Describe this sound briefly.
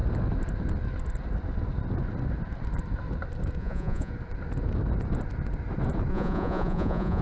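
Wind buffeting the microphone of a handlebar-mounted action camera on a moving bicycle, a loud, gusting rumble with the bike rolling over pavement beneath it.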